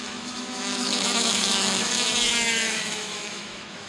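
A pack of compact touring race cars running at racing speed on the oval, with engines at high revs. The sound swells as the field passes about a second or two in, then fades as the cars move away.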